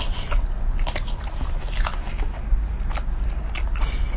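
Close-miked chewing and biting of fried chicken fingers and fries, with scattered sharp, crisp clicks from the mouth and food.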